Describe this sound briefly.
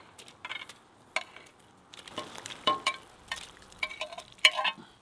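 A ceramic plate clinking and knocking against the rim of a cauldron as chunks of boiled meat are slid off it into the broth, in a string of short clinks.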